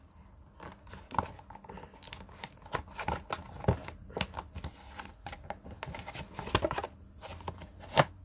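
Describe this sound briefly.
Stiff clear plastic blister packaging being prised open and handled, crackling and crinkling in irregular sharp snaps.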